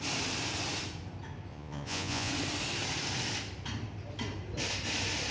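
Compressed air hissing in repeated bursts, each lasting from about half a second to a second and a half with short breaks between them, over a steady low hum.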